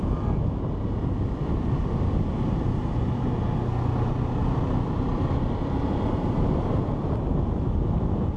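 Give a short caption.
Motorcycle ridden uphill at a steady pace: its engine runs under a loud rush of wind on the microphone, with tyre noise on the wet road.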